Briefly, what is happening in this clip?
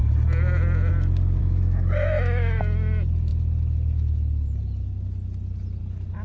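Sheep bleating as the flock runs out onto grass: four calls.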